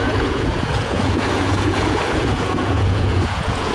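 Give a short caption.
Wind rumbling on the microphone over a steady waterside background noise.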